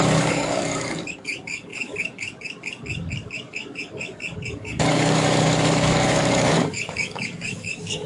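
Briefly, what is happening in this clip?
Electric sewing machine stitching free-motion embroidery, its motor running fast with a steady hum.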